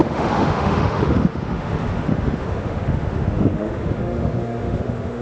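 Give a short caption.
Road traffic with wind buffeting the microphone.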